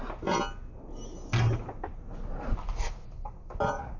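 A handful of short metallic clanks and knocks, about five spread through a few seconds, as a stainless tubular exhaust manifold and its parts are picked up and handled.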